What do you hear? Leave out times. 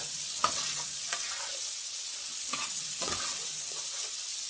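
A slotted metal spatula scraping and clicking against a steel paella pan as dry rice is fried and stirred in oil with cuttlefish and squid, over a steady sizzle. This is the stage of toasting the rice before liquid is added. The clicks come in clusters.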